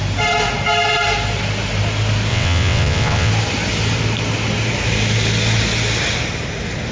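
A vehicle horn honks twice in quick succession about half a second in and once more near the end, over the steady low drone of a motor vehicle's engine.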